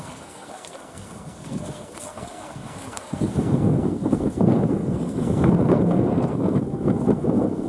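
Wind buffeting the microphone, becoming loud about three seconds in, over faint distant voices of a crowd.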